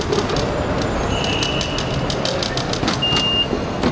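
Loaded airport luggage cart rolling over brick pavers, its wheels rattling and clicking over the joints, over busy curbside noise. Two steady high-pitched tones sound over it: one lasting about a second from the middle, a shorter one near the end.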